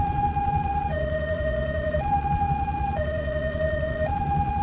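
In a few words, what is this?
crossing siren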